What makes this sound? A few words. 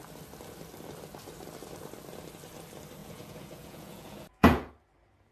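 boiling water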